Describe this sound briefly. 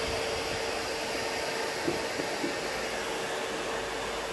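Vacuum cleaner running steadily: a constant rushing whoosh with a steady hum.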